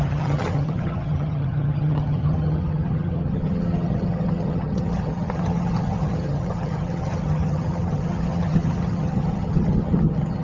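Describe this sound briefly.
Daihatsu Atrai kei van's 660cc turbocharged three-cylinder engine running at a steady, low speed as the van drives slowly over a gravel road.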